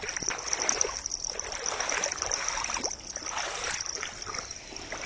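Shallow muddy floodwater running across a dirt road after heavy rain: a soft, steady rush of water, over a steady high-pitched drone.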